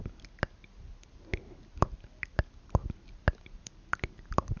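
Close-miked mouth sounds: wet lip smacks and tongue clicks at an irregular pace, about four a second, with no words heard.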